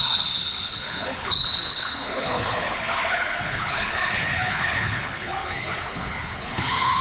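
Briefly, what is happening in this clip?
Basketball game in a large indoor gym: a ball bouncing on the hardwood court, with players' and spectators' voices echoing through the hall.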